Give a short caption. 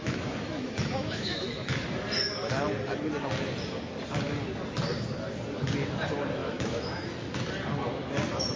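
A basketball dribbling on a gym's hardwood floor, with short high sneaker squeaks.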